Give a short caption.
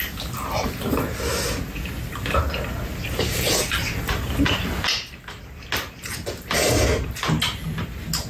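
Close-up eating noises: chewing and slurping, with chopsticks and spoons clicking against bowls and the pan.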